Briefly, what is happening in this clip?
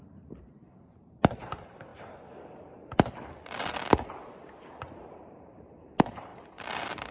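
Aerial fireworks display.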